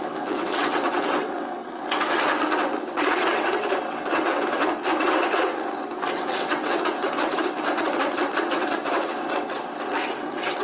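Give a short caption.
Benchtop drill press running with a steady motor hum while drilling through mild-steel tubing.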